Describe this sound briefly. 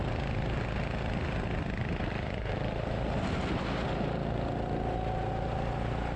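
Go-kart motor heard from on board at racing speed, its pitch rising along the straights and falling back into the corners.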